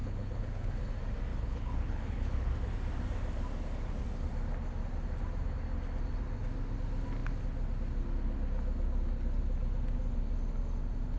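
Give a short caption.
Street traffic: a steady rumble of cars and trucks running and passing.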